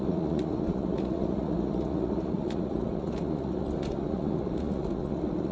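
Car driving on an asphalt road, heard from inside the cabin: a steady drone of engine and tyre noise with a low hum that weakens about halfway through, and a few faint clicks.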